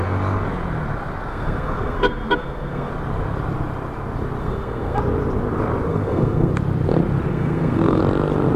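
Motorcycle engine running with road and wind noise while riding, and a vehicle horn tooting twice in quick succession about two seconds in.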